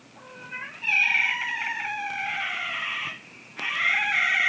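Domestic cat yowling: one long drawn-out yowl that sinks slightly in pitch, then a shorter second yowl near the end. It is the warning yowl of a cat that another cat is grabbing and mounting.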